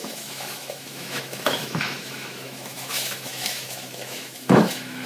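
Several people chewing dry saltine crackers with their mouths full: faint scattered crunches and mouth clicks. One sharp thump near the end is the loudest sound.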